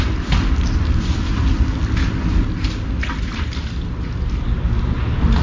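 Water lapping and splashing lightly at the river's edge in short, irregular ticks, over a steady low rumble.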